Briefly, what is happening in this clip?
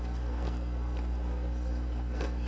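Close-miked eating: bites into a burger topped with crisp chips, with crunching and wet chewing, and scattered sharp crunches. A steady low electrical hum sits under it throughout.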